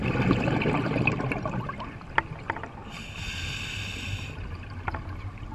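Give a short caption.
A scuba diver breathing underwater through a regulator, a few slow breaths.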